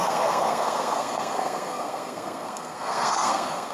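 Ozark Trail butane backpacker stove being lit at a low setting: a faint, fading gas hiss with a brief soft whoosh about three seconds in.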